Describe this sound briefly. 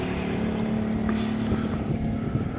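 A steady low engine hum with wind rumbling on the microphone.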